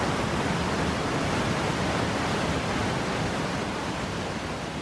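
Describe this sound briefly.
Cascading waterfall.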